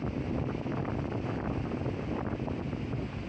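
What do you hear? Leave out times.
Surf breaking on a beach, mixed with wind buffeting the microphone: a loud, steady rush with many irregular short pops from the wind.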